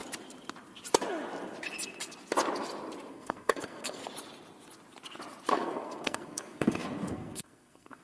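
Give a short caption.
Tennis rally on an indoor hard court.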